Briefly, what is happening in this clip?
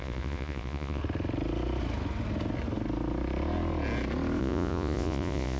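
Off-road dirt bike engines revving hard and unevenly, the pitch rising and falling as the rear wheels spin in loose dirt.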